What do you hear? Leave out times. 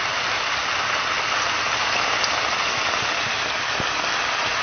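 Hot oil sizzling steadily in a skillet around frying folded tortillas stuffed with potato and tuna (dobladitas).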